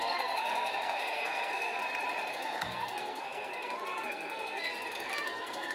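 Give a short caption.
A church congregation cheering, a dense crowd of voices with many high, wavering ululating cries on top.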